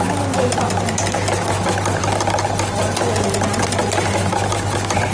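Wire whisk beating a liquid coconut milk gelato base in a stainless steel bowl over an ice bath, its tines ticking rapidly against the metal.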